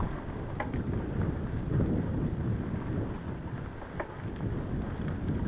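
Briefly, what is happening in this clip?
Loud wind rumble and rattling vibration from riding a mountain bike over a gravel track, with tyre crunch and a few sharp clicks of stones and gear.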